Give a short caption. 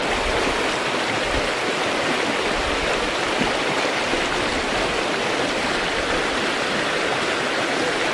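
Shallow mountain creek running over rocks: a steady rush and burble of flowing water.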